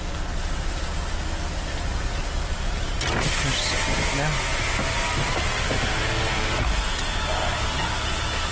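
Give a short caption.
A 2002 Dodge Caravan's power window motor runs as the driver's door glass moves.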